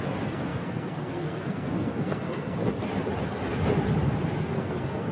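Ocean surf breaking and washing around the pilings of a concrete-and-plank jetty: a continuous rushing rumble that swells loudest about four seconds in.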